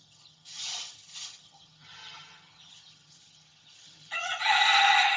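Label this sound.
chicken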